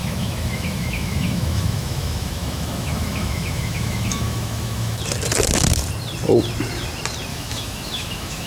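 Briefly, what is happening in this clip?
Small birds chirping in short repeated runs of high notes over a steady low outdoor hum.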